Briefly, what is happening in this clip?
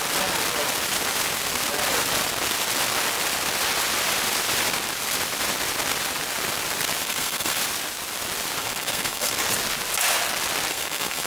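Sharp, loud cracks of rattan weapon blows landing in armored combat.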